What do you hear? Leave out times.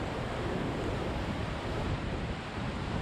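Waterfall and rapids in full spate, a loud steady roar of rushing, churning water.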